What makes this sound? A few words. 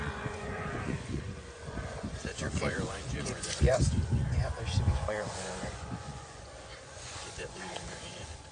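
voices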